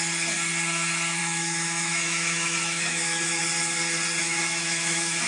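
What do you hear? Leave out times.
Small desktop CNC engraver's spindle motor running with a steady high whine as its engraving bit mills traces into a copper-clad circuit board.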